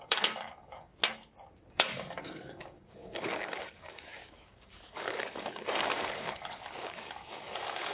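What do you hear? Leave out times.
Paper towels and plastic bags being crumpled and bundled up by gloved hands on a glass tabletop, a continuous rustling and crinkling.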